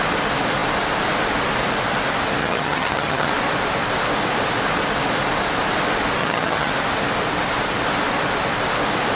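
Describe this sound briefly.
Gentle rain falling steadily on window glass: an even hiss of many drops, with faint scattered ticks of single drops.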